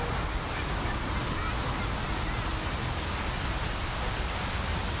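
Water cascading down a large outdoor fountain wall, the Houston Waterwall, a loud steady rush of falling water.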